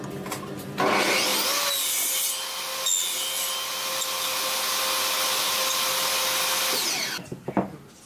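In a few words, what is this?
table saw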